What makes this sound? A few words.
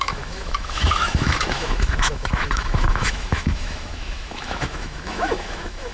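footsteps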